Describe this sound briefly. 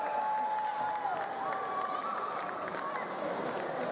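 Ice-rink crowd noise with some cheering and clapping.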